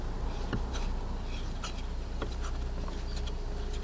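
Light clicks and short scrapes of a fastener being unscrewed by hand from the plastic lower glovebox cover of an Audi A4 B8, over a steady low rumble.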